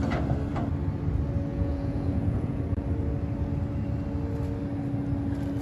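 Caterpillar hydraulic excavator's diesel engine running steadily under load while it digs, a low rumble with a steady hum over it.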